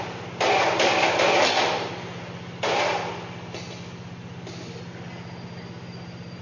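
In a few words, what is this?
metal clanking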